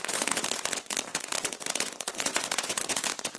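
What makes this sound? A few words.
firework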